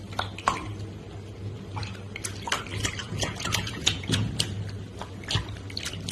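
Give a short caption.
Bath water splashing and dripping as a cat paws and wades through a shallow bubble bath. It comes as a long run of small, quick splashes and drips.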